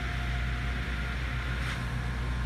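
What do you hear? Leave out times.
Steady outdoor background noise.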